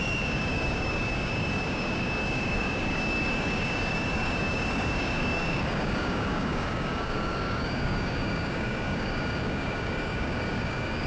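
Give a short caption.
Electric pusher motor of a Mini Talon FPV plane (SunnySky 1240 kV brushless motor with an 8x6 propeller), heard from on board in flight: a steady high whine over rushing wind noise.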